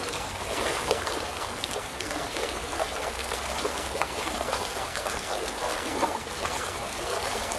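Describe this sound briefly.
Water running steadily: a continuous trickling flow with many small splashes, unchanging throughout.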